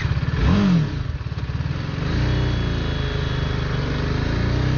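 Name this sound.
motorcycle engine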